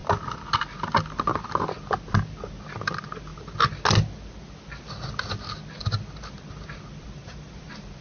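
Hands handling and pulling apart a 3D-printed plastic clock case: a run of small plastic clicks, scrapes and knocks, with the loudest knock about three and a half seconds in, then only a few faint ticks.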